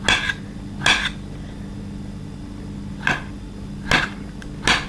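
Kitchen knife cutting cooked beetroot on a cutting board: five short, sharp knocks of the blade striking the board, spaced irregularly about a second apart.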